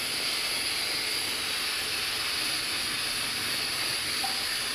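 Chicken pieces frying in an aluminium pot, a steady, even sizzle.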